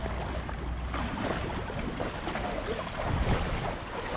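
Footsteps of someone wading through shallow water in rubber boots: irregular sloshing and splashing, loudest about three and a half seconds in, with wind rumbling on the microphone.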